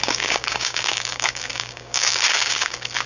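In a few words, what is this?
plastic bag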